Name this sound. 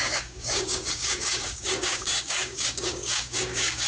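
foot file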